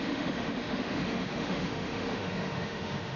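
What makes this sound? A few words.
freight train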